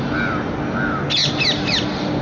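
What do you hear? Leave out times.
A group of rose-ringed parakeets squawking.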